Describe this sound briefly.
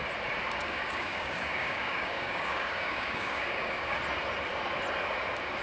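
Jet engine noise from an Airbus A330-243's Rolls-Royce Trent 772B turbofans at takeoff power during the takeoff roll.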